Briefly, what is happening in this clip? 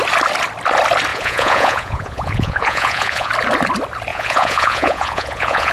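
Hands sloshing and splashing in shallow muddy water in irregular bursts, as fish are groped for by hand through the mud.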